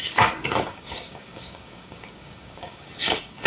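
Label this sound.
page turning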